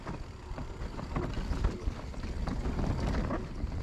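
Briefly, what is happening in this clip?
Mountain bike riding over a rough trail: steady tyre and riding noise with frequent irregular knocks and rattles from the bike going over bumps.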